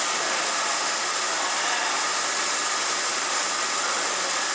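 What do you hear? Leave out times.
Vial washing-and-drying tunnel line running: a steady, even machine noise with a thin high whine, as the mesh conveyor carries glass vials through.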